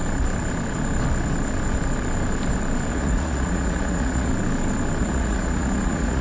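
Steady background noise of the recording setup: a low rumble and hiss with a constant thin high-pitched whine.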